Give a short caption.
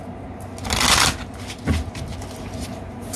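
A deck of oracle cards being shuffled by hand.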